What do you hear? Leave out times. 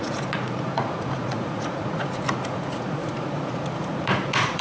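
A small hammer tapping a thin metal pick to break loose bark out of a pocket in a walnut board.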